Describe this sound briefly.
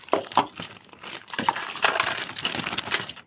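Crinkling plastic packaging of kit parts being handled and opened, with many sharp clicks of small plastic pieces.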